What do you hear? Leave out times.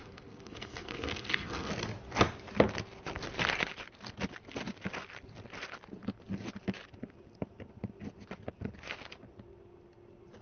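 Blue painter's tape being peeled and ripped off a plastic pickguard sheet while the sheet is handled.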